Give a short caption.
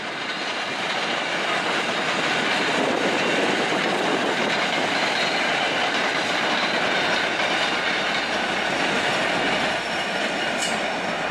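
Horn of an F40PH-2C diesel commuter locomotive sounding three blasts, long, short, long, as it approaches a grade crossing.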